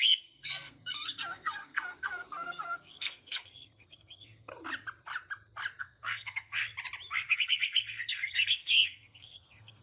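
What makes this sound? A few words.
hwamei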